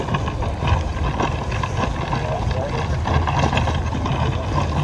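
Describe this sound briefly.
Horse walking on grass, drawing a limber and 4-pounder field gun, with soft hoofbeats and small clicks and knocks from the moving carriage, under indistinct voices talking throughout.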